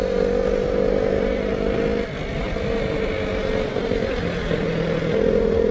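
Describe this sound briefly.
Vehicle engine running steadily at an even speed while driving on the road, over a low rumble of road and wind noise.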